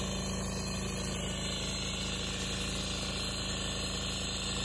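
Engine of a walk-behind rotary power weeder running steadily under load as its rotary tines till the soil between crop rows: an even, unbroken hum.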